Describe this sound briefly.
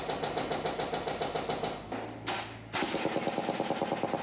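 Hydraulic breaker on a Caterpillar mini excavator hammering the concrete road surface with rapid, even blows.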